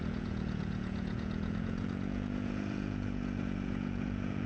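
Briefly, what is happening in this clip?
Antique farm tractor engines running under load as they pull plows through a field.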